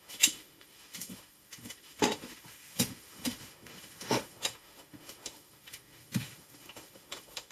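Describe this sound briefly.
Irregular small metallic clicks and light knocks of an M1 carbine's bolt and receiver parts being worked by gloved hands as the bolt is manoeuvred free of the receiver.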